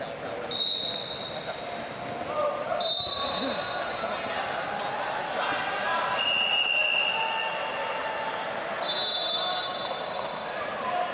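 Wrestling-tournament hall ambience: crowd chatter and voices echoing around a large hall, with four short high whistle blasts from referees on nearby mats.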